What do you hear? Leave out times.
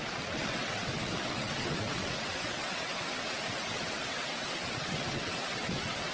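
Large waterfall thundering into its plunge pool: a steady, dense rush of falling water and spray, with a few brief low surges.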